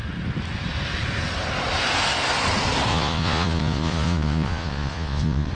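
A vehicle passing by: a wide rushing noise swells about one and a half seconds in, peaks midway and fades away again, over a steady low rumble of wind on the microphone.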